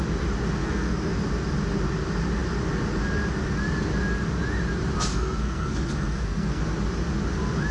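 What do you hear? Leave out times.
Steady running noise of a DDAR double-deck train heard from the driver's cab: a continuous low rumble.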